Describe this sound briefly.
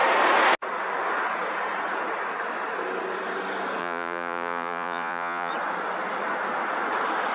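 Road traffic noise of engines and tyres.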